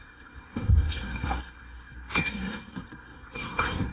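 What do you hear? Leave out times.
A metal utensil knocking and clinking against a cooking pot while food is stirred.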